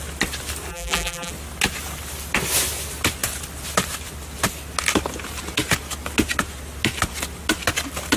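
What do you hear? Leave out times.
Hand digging tools repeatedly striking and chopping into a hard-packed earth bank.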